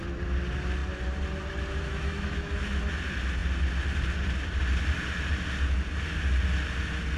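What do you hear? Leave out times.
Sport motorcycle ridden through traffic.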